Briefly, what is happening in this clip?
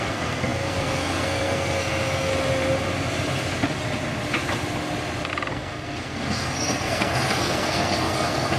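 Caterpillar 329E excavator's diesel engine running hard with hydraulic whine while it works a tree shear on a felled tree, with some sharp knocks and cracks.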